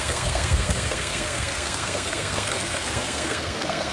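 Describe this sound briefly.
Steady rush of running water from a backyard swimming pool's water feature.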